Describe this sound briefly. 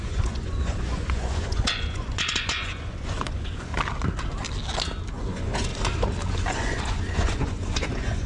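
Handling of a bicycle tyre and inner tube: irregular rubbing, scraping and small clicks of rubber against the rim as the tube is tucked into the tyre, over a steady low rumble.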